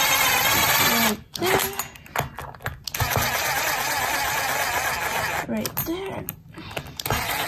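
Cordless impact driver running in two short bursts as it tightens disc brake rotor bolts, with a few knocks of the tool and socket between them.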